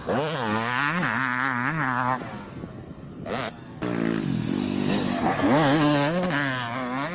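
KTM 300SX single-cylinder two-stroke motocross bike being ridden hard on a dirt track, its engine pitch rising and falling over and over as the rider works the throttle. The engine drops back briefly about halfway through, then comes back loud.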